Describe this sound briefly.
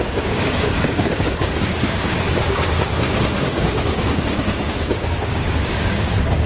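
Freight train's tank cars and covered coil cars rolling past close by: steel wheels running over the rails in a loud, steady rumble.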